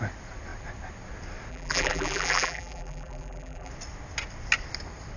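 Water splashing and sloshing at the bank as a pike is held and released by hand in the shallows. There is one louder burst of splashing about two seconds in, then a few light knocks near the end.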